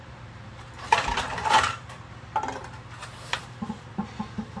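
A heavy, rusted old iron pulley block is handled and lifted. About a second in there is a loud scraping clatter of rusty metal, followed by two lighter knocks. Near the end a quick run of rhythmic ticks follows, about five a second.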